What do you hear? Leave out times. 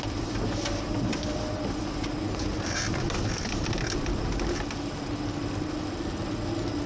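Mercedes car driving slowly, heard from inside the cabin: a steady engine and tyre rumble over rough brick rubble and gravel.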